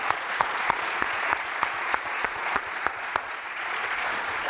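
Audience applauding, with one set of claps standing out at about three a second.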